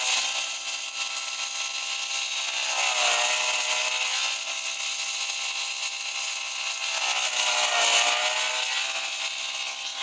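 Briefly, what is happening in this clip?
Wrecked paddock car's petrol engine revved hard again and again.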